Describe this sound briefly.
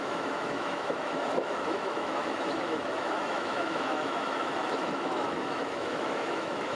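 Keikyu 2100-series electric train running at speed, heard from inside the front car: a steady rumble of wheels on rails with a steady high tone over it.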